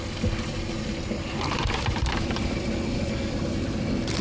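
A steady low mechanical hum, with a few dull knocks and short noisy rustles as bass are handled and lifted out of a boat's live well.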